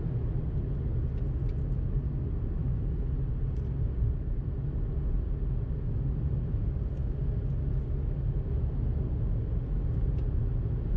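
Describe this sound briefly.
Steady low rumble of a car's tyres and engine heard inside the cabin while driving at road speed, with a few faint clicks.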